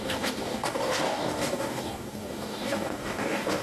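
Light clicks and rubbing of small parts being handled and slid into place on an expanded-polystyrene beehive bottom board, scattered and irregular.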